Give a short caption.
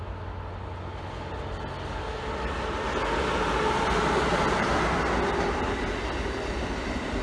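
Amtrak Acela Express high-speed electric trainset passing: the rush of wheels and air builds to a peak, holds while the cars go by and fades as it recedes, with a steady whine underneath.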